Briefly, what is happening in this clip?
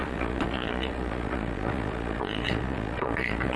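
Metal forks clinking on china plates: several light, separate clinks.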